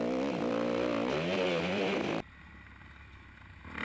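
Motocross bike engine heard from on board, revving up and down under the throttle. About two and a half seconds in the engine note drops off abruptly, and it picks up again, rising, near the end.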